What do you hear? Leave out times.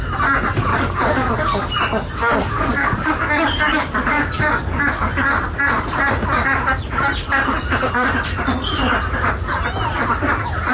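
A flock of poultry calling and chattering, many short calls overlapping in a continuous din.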